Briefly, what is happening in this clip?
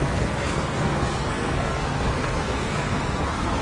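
Steady wash of wind and sea noise on the water, with a low steady engine hum from passing ship traffic underneath.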